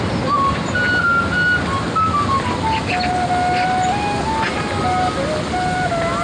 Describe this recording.
Binaural recording of following a trail of a mysterious flute player in the Nantes Botanic Garden, Sony PCM-D100, Soundman OKM